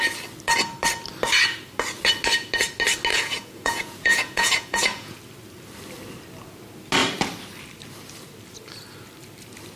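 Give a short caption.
A metal spoon clinking and scraping against a glass baking dish as a chard and chicken filling is spooned and spread over potato slices.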